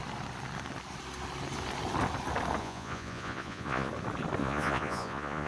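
Electric fan with a wire grille running on inverter power, its air stream buffeting the microphone as a steady wind-like rush that surges unevenly, over a low steady hum.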